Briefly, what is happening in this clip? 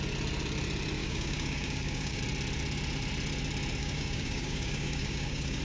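North American T-28 Trojan's radial engine and propeller droning steadily in flight, heard inside the cockpit, with a steady hiss of air over it.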